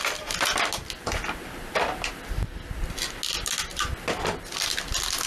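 Scissors cutting through a stiff clear plastic blister pack, with a run of irregular sharp clicks and crackles of the plastic.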